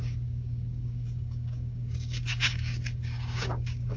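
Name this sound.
book pages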